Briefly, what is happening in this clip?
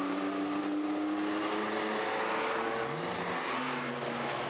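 Classic racing cars driving past at speed one after another, their engines running at high revs.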